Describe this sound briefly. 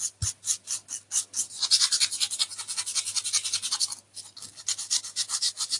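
Abrasive paper rubbed back and forth by hand over a thin turned wooden bird leg, blending in its glued ankle joint.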